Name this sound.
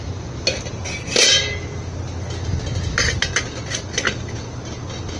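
cooking pot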